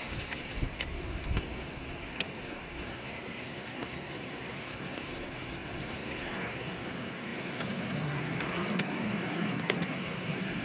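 Fabric shower-enclosure panels rustling and strap hardware clicking as the enclosure is pulled down and folded. Over the second half a low engine hum rises and falls, like a vehicle passing.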